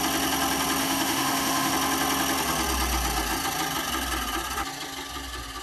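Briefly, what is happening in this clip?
Bandsaw with a narrow wood blade running and cutting through 21 mm birch plywood: a steady whirring hiss that jumps in level abruptly a few times.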